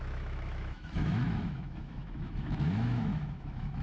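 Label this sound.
jet ski engine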